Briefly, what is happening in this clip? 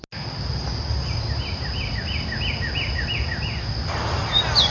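Male painted bunting singing.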